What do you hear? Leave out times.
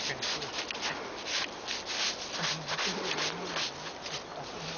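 Snow crunching in many short, crisp steps and scuffs as a dachshund walks about and pushes its nose into the snow to bury a cookie.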